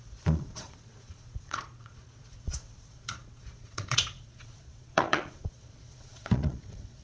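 Handling noise of a Carter 64200 ground fueling nozzle being turned over in the hands and taken apart at the poppet bumper: a dozen or so sharp clunks and clicks of metal parts, irregular and roughly a second apart, some knocking on a wooden table.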